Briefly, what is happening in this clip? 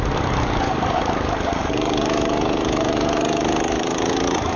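Go-kart's small single-cylinder four-stroke engine running hard under load. Its pitch climbs steadily along the straights and drops sharply several times as the throttle comes off for corners, over a rough low rumble.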